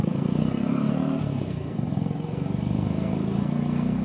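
Motorcycle engine running, its pitch rising slightly just after the start and easing back about two seconds in, then running on steadily.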